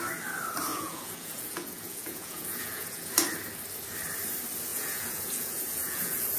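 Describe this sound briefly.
Dried red chillies frying in hot oil in a small non-stick pan: a steady sizzle that slowly grows louder, with a few sharp clicks of a metal spoon against the pan.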